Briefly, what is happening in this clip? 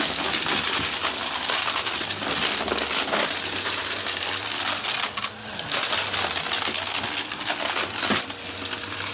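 Upright vacuum cleaner running over carpet, with small crunchy debris rattling and clicking in quick, irregular ticks as the brushroll sweeps it up.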